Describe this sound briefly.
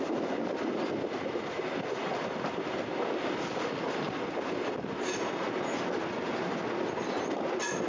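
Passenger train running along the line, heard from on board: a steady rail rumble with wheels clattering over joints and pointwork, and a few brief high-pitched bursts scattered through.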